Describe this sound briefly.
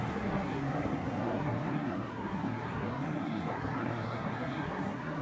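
Single-engine propeller light plane.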